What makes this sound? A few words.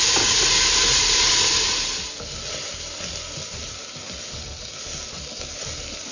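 frying onions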